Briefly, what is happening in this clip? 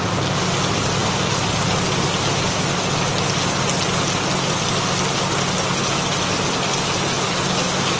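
Gentle steady rain falling, an even patter.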